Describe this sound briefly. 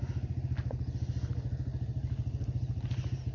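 Dirt-bike engines idling.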